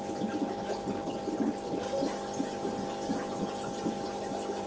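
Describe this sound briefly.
Aquarium pump humming steadily, with constant small bubbling and trickling of water.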